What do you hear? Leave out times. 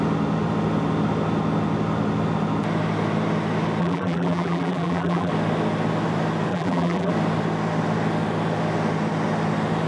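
Pioneer 200 light aircraft's piston engine and propeller droning steadily in cruise flight, heard inside the cabin.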